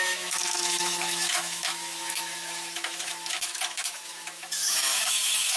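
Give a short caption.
Power drill running in short bursts amid clicks and knocks of hand tools, as a fibreglass bubble arch is drilled and bolted onto a car's front wing.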